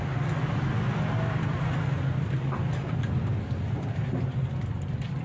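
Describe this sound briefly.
Puppies eating together from a plastic bowl, with small scattered clicks and scraping of mouths and paws at the bowl, over a steady low hum.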